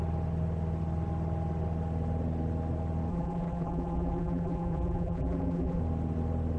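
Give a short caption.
Cessna 172M's Lycoming O-320 four-cylinder engine and two-blade McCauley propeller running steadily in flight: a loud, even drone that holds one pitch with no change in power.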